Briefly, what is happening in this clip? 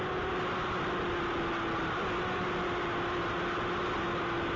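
Suzuki GSX-R1000 K7's inline-four engine running hard at high speed, its note holding nearly steady and sinking slightly, under a loud even rush of wind noise.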